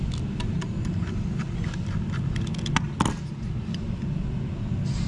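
Clatter from handling a charge tube fitted with hose clamps and silicone boots on a workbench: a run of small clicks and taps, with two sharper knocks that ring briefly about two and a half seconds in, over a steady low rumble.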